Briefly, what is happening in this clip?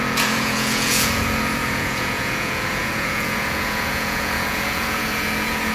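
Steady mechanical hum made of several held tones.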